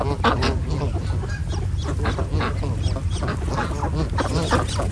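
A feeding flock of Canada geese and ducks calling: many short honks and quacks overlapping one another throughout.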